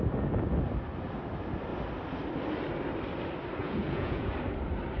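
Jet airliner's engines heard as a steady rush of noise, easing off slightly near the end.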